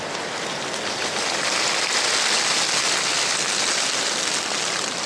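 Rain pattering on fallen leaves and the forest floor, swelling louder for about three seconds from about one and a half seconds in, then easing back.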